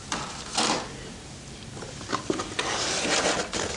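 Handling noise: a short swish about a second in, then small clicks and light rustling as hands take hold of a folded plastic quadcopter drone in its soft carrying case.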